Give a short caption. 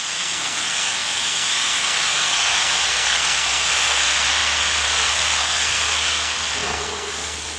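Replica 1850s–1870s American-type 4-4-0 steam locomotive venting steam, with steam blowing from around its cylinders as it approaches.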